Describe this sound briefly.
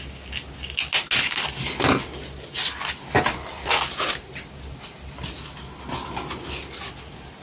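Thin foam protective sheet rustling and crinkling as it is handled against a plastic model-kit sprue.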